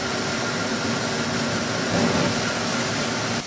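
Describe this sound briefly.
DMG Mori Seiki multi-axis mill-turn machining center running a cut: a steady hiss of coolant spray with a few faint steady hums from the spindles and drives underneath.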